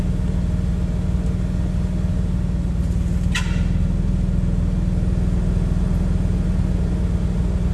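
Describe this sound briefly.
Jeep Wrangler engine running steadily while the Jeep drives on an off-road trail.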